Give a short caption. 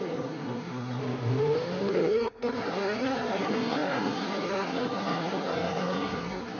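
Onboard sound of a Formula 1 car's V6 turbo-hybrid engine accelerating hard away from the race start, its pitch climbing gear after gear.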